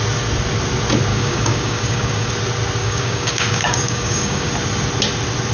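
Scattered light clicks and taps of a kitten's paws and claws on a hardwood floor as it pounces and turns while hunting a mouse, the sharpest about three and a half seconds in, over a steady low hum.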